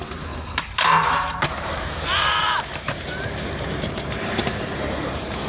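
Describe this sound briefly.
Skateboard wheels rolling over concrete, with many sharp pops, board clacks and landings as tricks are tried on a metal handrail.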